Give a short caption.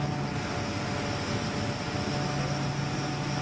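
Metax MP7 engine-driven high-pressure water pump unit running steadily under test.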